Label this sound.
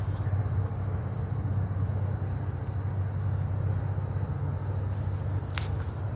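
ambient noise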